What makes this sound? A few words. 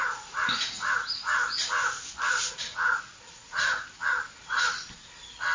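crow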